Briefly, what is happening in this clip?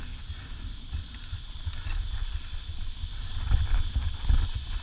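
Mountain bike rolling fast over rough dirt singletrack: wind buffeting the helmet-mounted camera's microphone as a fluctuating low rumble, with the bike knocking and rattling over bumps several times.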